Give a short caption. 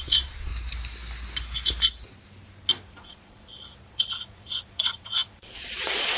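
Small steel nuts and washers clinking as they are handled and set onto the wheel studs of a hub, a quick series of light metallic clicks. Later come two longer scraping rustles as the hub assembly is handled.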